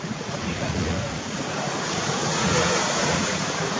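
Small waves washing onto a sandy beach, with wind buffeting the microphone. The wash swells briefly near the end.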